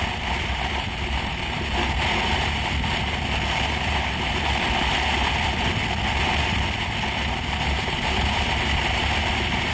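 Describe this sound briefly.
Steady wind rush with engine and road noise from a motorcycle cruising at a constant speed on a paved road, picked up by a camera mounted on the bike behind its windscreen. A deep rumble runs under the wind, with no change in speed.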